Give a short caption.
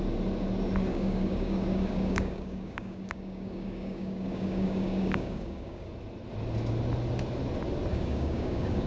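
A MAN A91 bus's MAN D2066 six-cylinder diesel and Voith DIWA automatic gearbox, heard from inside the cabin.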